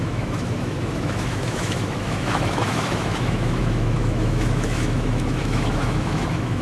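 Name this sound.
ferry engine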